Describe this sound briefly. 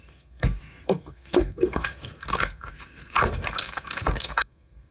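Clear slime worked by hand, squeezed, stretched and pressed, giving dense runs of wet clicks and small pops.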